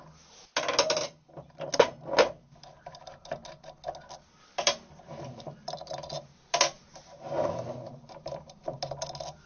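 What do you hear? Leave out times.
Metal parts of a lathe chuck assembly being handled: scattered clinks, knocks and scraping.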